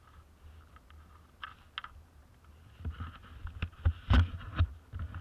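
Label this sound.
thumps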